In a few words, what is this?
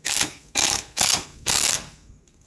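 cordless drill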